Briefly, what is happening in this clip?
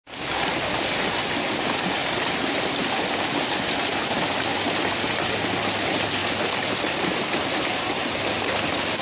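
Steady rain falling on leaves and surfaces.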